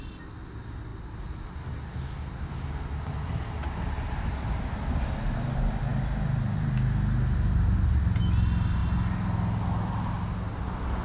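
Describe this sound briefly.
Road traffic: cars and trucks passing on the road, their engines and tyres swelling and fading several times.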